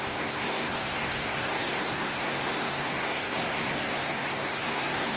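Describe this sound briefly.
Heavy rain falling steadily on flat concrete rooftops and foliage, a continuous even hiss.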